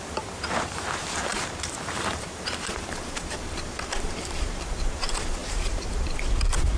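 Knife whittling a wooden stick: irregular short cuts and scrapes, a few sharp clicks. A low wind rumble on the microphone builds near the end.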